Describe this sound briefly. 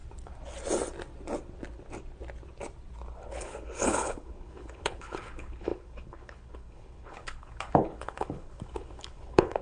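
Close-up chewing and crunching of spicy cold noodles and kimchi, with many small wet clicks of the mouth.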